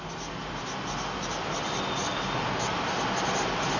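Whiteboard marker writing on a whiteboard: a faint, irregular run of short strokes as words are written out.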